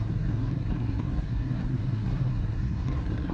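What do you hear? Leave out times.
Motorcycle engine running steadily at cruising speed, heard from on the bike, under a constant rush of wind and road noise.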